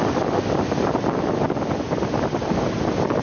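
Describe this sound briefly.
Wind buffeting the microphone over the steady rush of water along a moving boat.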